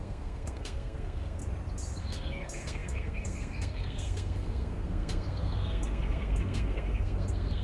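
A bird calling a descending run of quick notes, twice, over a steady low rumble, with scattered faint clicks.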